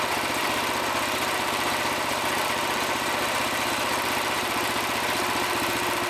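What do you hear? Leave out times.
Frontier OS27 portable bandsaw mill running steadily, its small gas engine driving the band blade through a shagbark hickory log.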